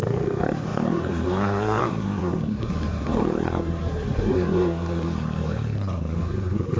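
Motorcycle engine running under load on a rough dirt trail, its pitch rising and falling with the throttle.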